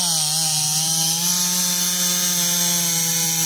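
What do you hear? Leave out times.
Two-stroke chainsaw running at full throttle through a felled tree trunk. The engine note dips and recovers again and again as the chain bogs in the wood.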